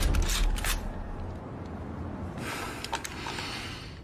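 A low boom dies away, with several sharp mechanical clicks during it, then a short rustling noise with a couple more clicks about three seconds in.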